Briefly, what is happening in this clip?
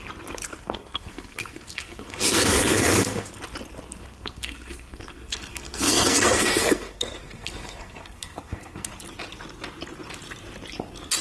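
People eating noodles and dumplings: chewing and small clicks of chopsticks and dishes throughout.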